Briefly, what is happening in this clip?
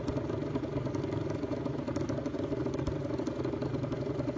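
Ducati MotoGP racing motorcycle's V4 engine running loudly and steadily on its stand.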